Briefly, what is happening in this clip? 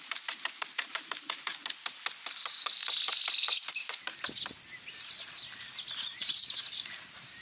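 Jungle birds chirping and calling throughout.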